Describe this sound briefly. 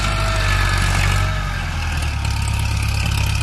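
Farm tractor's diesel engine working hard as it pushes and levels soil with its blade.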